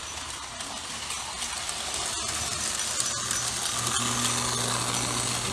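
1954 Lionel toy electric train running on three-rail track, its locomotive's motor whirring and its wheels clattering, growing louder as it comes closer. A steady low hum joins in a little past halfway.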